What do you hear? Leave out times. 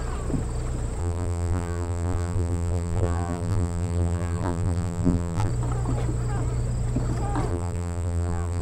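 Outdoor ambience: a steady low hum with many faint short chirps and clicks scattered throughout.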